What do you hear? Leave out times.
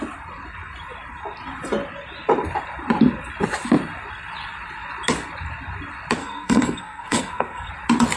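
Metal spoon clinking and scraping against a plate while scooping up rice and eggs.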